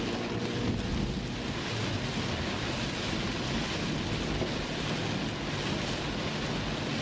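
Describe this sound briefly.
Heavy rain drumming steadily on a car's roof and windscreen, heard from inside the moving car, with the car's low running rumble underneath.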